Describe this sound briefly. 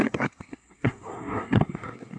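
Handling noise from a phone whose camera is covered by a hand: irregular rubbing, knocks and bumps.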